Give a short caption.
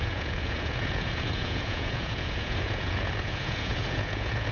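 Skydiving freefall wind rushing over the camera's microphone: a loud, steady rush of air, heaviest in the low end, with no change in level.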